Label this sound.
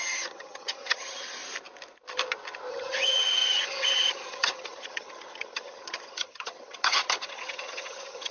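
drill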